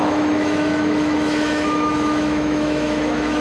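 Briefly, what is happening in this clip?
CNC router spindle turning at 18,000 RPM with a steady tonal whine, its Onsrud 52-624 bit ramping into and milling pockets in high-density urethane (Precision Board PBLT-15) board. The dust extraction's rushing noise runs underneath.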